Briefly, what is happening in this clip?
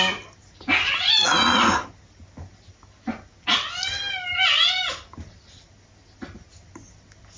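Male cats yowling during a rough tussle.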